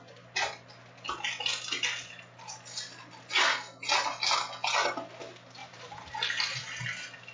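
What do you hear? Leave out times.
Trading-card packs and cards being handled.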